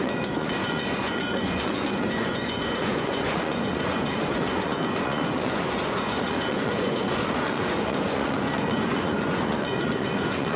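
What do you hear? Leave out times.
A freight train of autorack, tank and covered hopper cars rolling steadily past, with the loud continuous rumble and rattle of steel wheels on rail.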